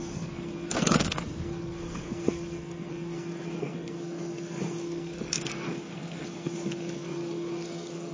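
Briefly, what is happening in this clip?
Short rustles and knocks of a fish and gear being handled on a grassy bank.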